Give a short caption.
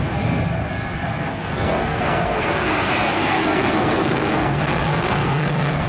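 Jet noise of a B-1B Lancer bomber's turbofan engines as it flies low past.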